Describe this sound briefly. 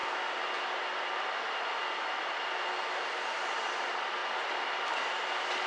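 JR 651-series seven-car electric express train moving slowly along the platform: a steady running rumble with a faint motor tone.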